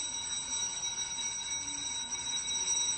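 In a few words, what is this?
departure bell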